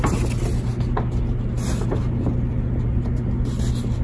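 A sheet of paper being unfolded and handled, with a few soft rustles and light crinkles over a low steady hum.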